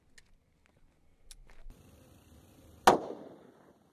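A single shot from a Smith & Wesson Model 69 .44 Magnum revolver about three seconds in, with a short ringing echo trailing off after it. A few faint clicks come before it.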